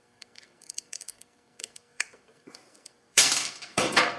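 Light metallic clicks and clinks of a small hand tool working a broken piece of spark plug out of a spark plug wire cap, then two loud, rough noises, each about half a second long, near the end.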